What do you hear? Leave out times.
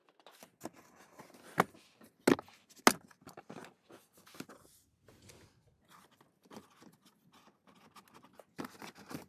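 Plastic trim fasteners and panels of a Tesla Model Y's cabin air filter housing being unclipped and pulled by hand: an irregular run of sharp plastic clicks, snaps and scrapes.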